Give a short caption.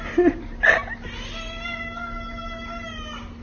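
Domestic cat meowing in three long, drawn-out calls.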